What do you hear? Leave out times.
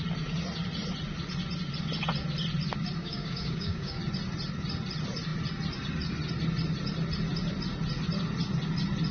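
Insects chirping in a rapid, even pulse, over a low steady hum, with a few sharp clicks.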